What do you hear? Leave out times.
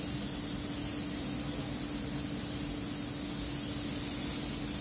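Gravity-feed compressed-air paint spray gun hissing steadily as it sprays paint, over a steady low hum.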